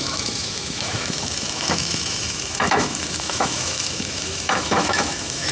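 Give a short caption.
Marinated whole pearl spot fish (karimeen) sizzling on a hot, wet griddle pan.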